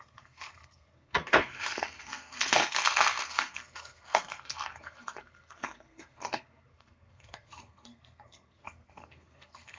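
Plastic packaging being handled and unwrapped: bursts of crinkling and rustling, loudest from about one to four seconds in, then scattered small crackles and clicks.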